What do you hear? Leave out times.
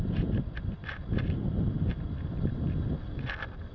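Wind buffeting an outdoor camera microphone in uneven gusts, with many scattered sharp clicks and faint steady high tones underneath; the electric bike itself is quiet.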